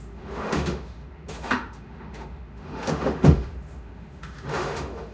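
Handling noises: a series of short rustles and knocks, the loudest a dull thump about three seconds in.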